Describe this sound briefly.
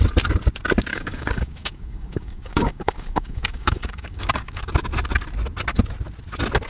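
Irregular clicks, taps and knocks of plastic and aluminium panel parts and hand tools being handled on a workbench as the laser's front control panel is dismantled, with a few heavier knocks among them.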